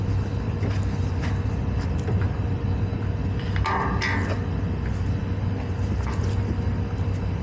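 Backyard hens: two short, sharp clucks about half a second apart a little past the middle, over a steady low background hum, with a few faint ticks of hens pecking and scratching in the litter.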